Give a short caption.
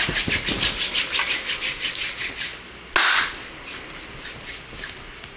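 Handling and rubbing noise as a person settles back onto a leather couch after leaning in to the camera: a rustle.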